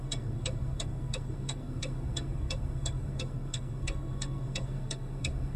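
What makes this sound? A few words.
ticking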